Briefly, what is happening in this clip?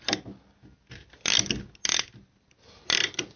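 Lift jack under a motorcycle being worked with a long handle, ratcheting in a series of short clicking strokes with brief pauses, raising the rear wheel off the lift deck.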